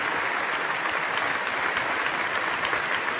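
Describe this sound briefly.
A large audience applauding, steady and loud throughout.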